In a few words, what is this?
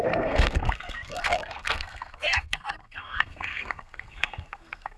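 splash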